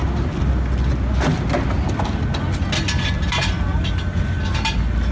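Outdoor ambience of a carnival lot being set up: a steady low rumble with scattered knocks and clatter, and a faint high steady tone from about two and a half seconds in.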